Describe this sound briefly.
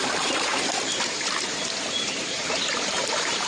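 Shallow river water flowing and trickling over rocks.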